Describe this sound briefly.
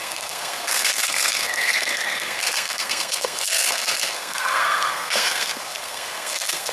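Metal tongs clicking and scraping as foil parcels are pulled from wood-fire coals and set down, with the aluminium foil crinkling and the fire crackling softly. Irregular clicks and short rustles.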